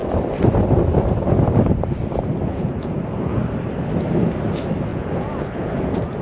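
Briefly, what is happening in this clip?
Wind buffeting the microphone.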